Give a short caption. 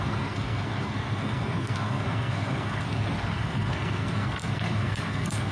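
Electric-motor-driven magnet engine rig running with a steady low hum and hiss while it charges a car-audio capacitor.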